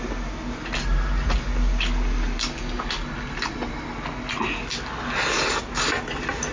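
Close-miked eating sounds: chewing and wet mouth smacks with scattered sharp clicks as sauce-dipped slices of meat are eaten with chopsticks.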